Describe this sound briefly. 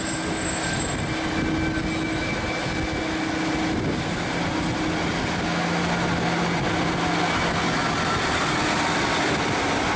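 Two coupled Class 153 diesel railcars pulling away from the platform and passing close by, a steady diesel engine note over the rumble of wheels on rail.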